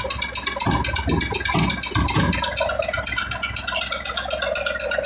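Vehicle engine idling steadily, heard from inside the cab, with five dull thumps in quick succession about a second in.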